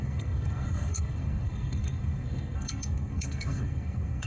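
Chopsticks clinking against a ceramic bowl four times while eating, over a steady low rumble.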